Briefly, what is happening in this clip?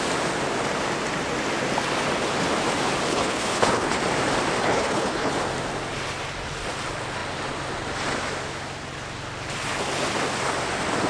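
Passing oil/chemical tanker and pilot boat: a steady low engine hum with several tones under washing water and wind on the microphone.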